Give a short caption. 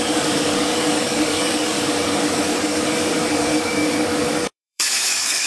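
Steady hiss and hum during TIG welding on pipe.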